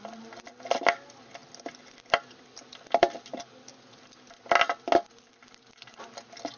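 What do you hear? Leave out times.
Sanyo UR18650A 18650 cells and pliers being handled and set down, giving a run of irregular clicks, clinks and knocks.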